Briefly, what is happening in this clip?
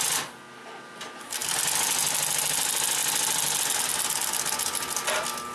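Consew 744R-30 walking-foot (triple-feed) industrial sewing machine stitching at speed through several layers of thick leather.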